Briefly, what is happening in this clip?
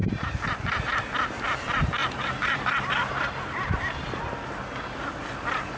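Common guillemots calling at a breeding colony.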